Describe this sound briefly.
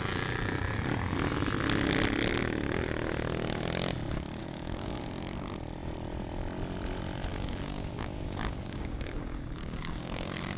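Dirt bike engine revving up and down as it is ridden around a motocross track, with the pitch rising and falling through the gears. Heard from a camera mounted on the bike, under a heavy low rush of wind on the microphone.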